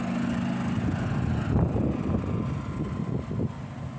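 Small-engine utility cart (golf-cart type) running as it drives close past, a steady low hum that drops away about a second in. After that, irregular rough noise, like wind buffeting the microphone.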